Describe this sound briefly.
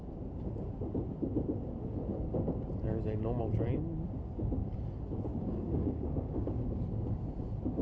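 Steady low rumble and rush of a Shinkansen train running, heard from inside the passenger cabin.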